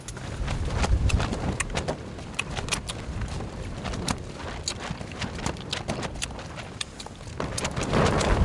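Irregular clicks and knocks of camp cooking at a pot with beef in it, several a second, with a louder low rustling rumble about a second in and again near the end.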